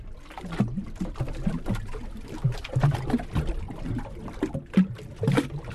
Kuopio, Suomi, Matkustajasatama - The waves hit the bay of Kuopio (Sataman laitureihin iskeytyvät korkeat aallot)
Recorder this moment in the middle of June, as the waves hit the Pier at the harbour of Kuopio
Zoom H4n in hand.